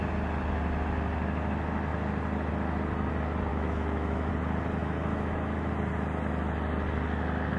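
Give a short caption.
Steady low drone of a motor vehicle's engine with road noise, holding an even pitch and level.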